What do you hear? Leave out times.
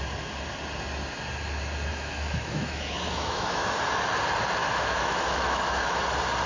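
Heat gun blowing hot air onto a car's interior door trim panel, a steady rushing hum from its fan and airflow.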